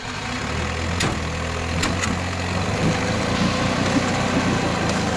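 Old 50 hp Johnson two-stroke outboard idling steadily just after being jump-started, settling into its idle about half a second in. Three sharp clicks come in the first half.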